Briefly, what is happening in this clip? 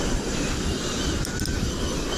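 Short bursts of light, high clicking and jingling.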